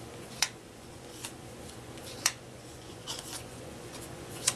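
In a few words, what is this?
playing cards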